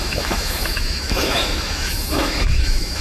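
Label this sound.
footsteps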